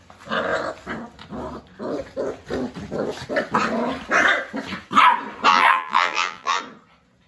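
Puppies play-fighting, one or both giving a rapid string of short barks and growls, a few a second. The barking starts about half a second in and stops abruptly near the end.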